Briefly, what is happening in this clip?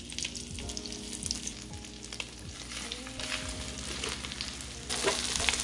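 Egg-battered jeon sizzling in oil in a frying pan, with scattered small clicks.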